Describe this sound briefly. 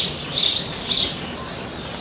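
Small birds chirping over and over.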